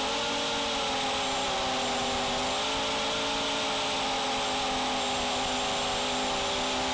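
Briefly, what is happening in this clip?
QAV250 racing quadcopter's four brushless motors and propellers whining close up. Several pitches waver up and down together as the throttle changes, over a steady hiss.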